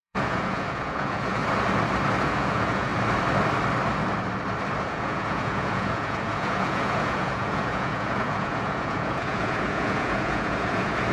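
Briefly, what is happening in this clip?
Rain falling in gusty wind: a steady hiss that swells and eases, with wind buffeting low down.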